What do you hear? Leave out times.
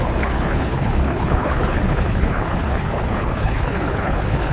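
Road traffic: a steady low rumble of cars passing on the street.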